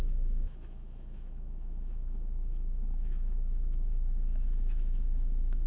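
Steady low rumble inside a car cabin, which drops suddenly about half a second in and slowly builds back. A few faint clicks come from the plastic suction phone mount as its angle is adjusted.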